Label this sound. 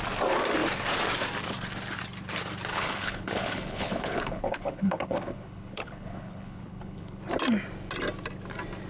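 aluminium foil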